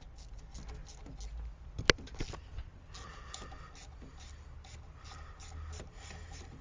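Ratchet wrench clicking in quick runs of short clicks as a bolt on the engine mount is turned loose, with one louder click about one and a half seconds in.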